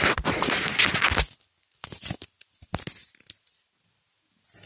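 Fabric rustling and handling noise in short bursts, with a few sharp knocks; the loudest knock comes about one and a half seconds in.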